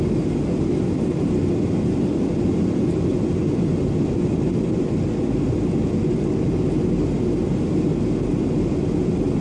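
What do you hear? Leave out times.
Steady low cabin drone of a Boeing 737-900ER in cruise: its CFM56 jet engines and the airflow over the fuselage, heard from a window seat.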